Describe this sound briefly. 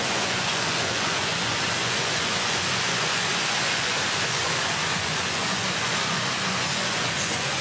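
Steady wash of heavy road traffic on a busy city street: an even hiss of tyres and engines with no single vehicle standing out.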